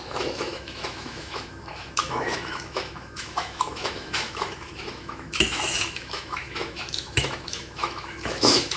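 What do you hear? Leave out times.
Close-up eating sounds: noodles slurped and chewed, with a fork and spoon clinking and scraping on a plate. The slurps come as a few longer noisy bursts among many short clicks.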